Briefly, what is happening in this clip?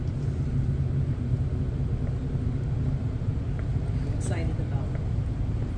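Steady low rumble of a ship's interior, with faint voices talking in the background now and then.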